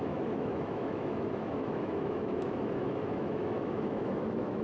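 Steady mechanical drone of running machinery, even in level throughout, with one faint light click about two and a half seconds in.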